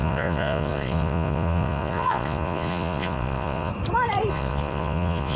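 Crickets chirping steadily, a faint high trill repeating evenly, with three brief faint voice-like calls in the distance.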